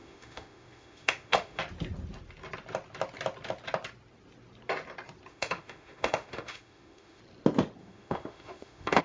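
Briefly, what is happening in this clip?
Small screwdriver and laptop-case handling sounds: irregular clusters of sharp clicks and light rattles as the screws of a Dell Latitude E6540's bottom cover are undone and the cover is worked loose and lifted off, with a few duller knocks.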